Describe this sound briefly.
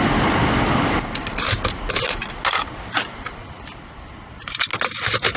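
A steady hiss.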